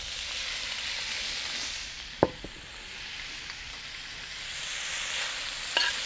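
Diced ham hitting hot oil in a wok and frying with a steady sizzle, which sets in as the ham is poured in. A sharp tap about two seconds in, and two lighter clicks near the end.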